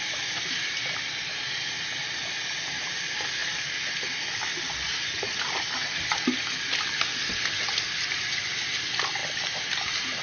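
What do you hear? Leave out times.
Water running steadily from a tap, with a few faint knocks scattered through it.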